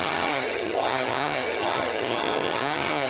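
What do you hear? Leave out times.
Chinese-made two-stroke chainsaw being pull-started: a quick series of about eight pull-cord strokes.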